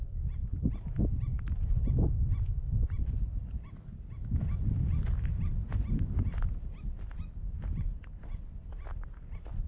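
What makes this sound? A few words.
footsteps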